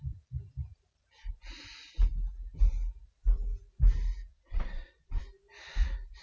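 A woman breathing hard under exertion, with short forceful breaths about once a second and a dull low thump under most of them.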